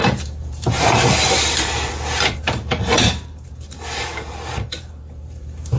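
Handling noises from a wood lathe's tailstock being brought up against a heavy acacia bowl blank: metal scraping and rubbing, then one sharp knock a little after three seconds in, the loudest sound, followed by a few lighter knocks.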